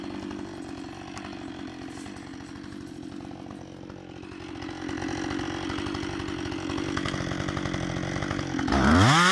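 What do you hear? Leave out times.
Husqvarna 560XP two-stroke chainsaw dropping to idle.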